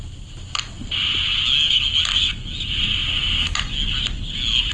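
AM radio tuned to about 530 kHz crackling with static from distant lightning: sharp clicks about four times, over a hiss that comes up about a second in. Heard through the radio's small speaker.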